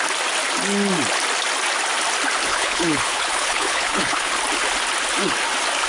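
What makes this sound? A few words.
stream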